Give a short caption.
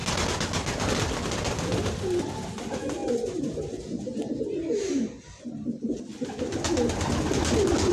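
Fantail pigeons cooing repeatedly in short, low, wavering coos.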